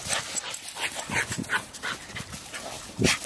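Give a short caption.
A boxer and a cattle-dog mix at rough play: short dog vocal sounds mixed with many brief scuffs and knocks, in an uneven patter that runs on throughout.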